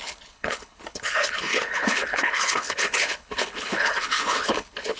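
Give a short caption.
Clear plastic packaging bag crinkling and rustling as a planner insert with its paper header card is slid out and handled, with irregular small clicks and crackles.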